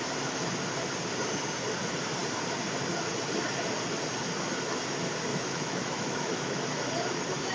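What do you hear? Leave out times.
Steady, even rushing hiss with no change in level and no distinct events.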